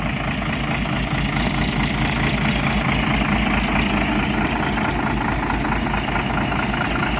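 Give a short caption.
Iveco Eurostar 440E43T tractor unit's diesel engine idling steadily.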